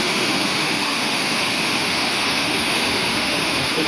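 Ground firework fountains (gerbs) spraying sparks with a loud, steady hiss.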